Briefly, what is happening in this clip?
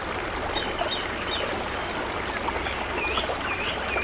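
Woodland stream running over rocks in a steady rush.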